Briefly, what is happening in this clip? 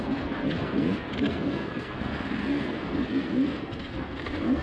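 Beta RR250 dirt bike's engine revving up and down as the bike is ridden over a sandy, rocky trail, heard from a camera mounted on the bike, under a constant rush of wind and rattle.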